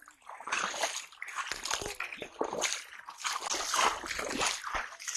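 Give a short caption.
Shallow water being waded through: irregular splashes and sloshes as legs push through it step after step.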